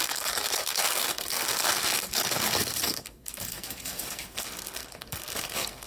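Clear plastic bag crinkling and crackling as hands handle it, loud for about the first three seconds, then dropping to faint rustling.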